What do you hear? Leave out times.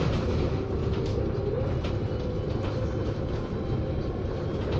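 Cabin ride noise of a Proterra BE40 battery-electric bus under way: steady road rumble with frequent rattles from the body and fittings.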